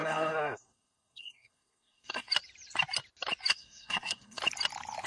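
A short wavering voice-like cry at the start. Then, after a pause, the handle of a miniature hand pump is worked in quick clicking strokes, two or three a second, and from about four and a half seconds in water splashes steadily from its spout into a small metal bucket.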